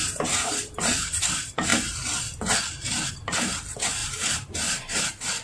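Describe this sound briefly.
Wooden spatula scraping and stirring vermicelli around a kadhai as it is dry-roasted in a little ghee until golden.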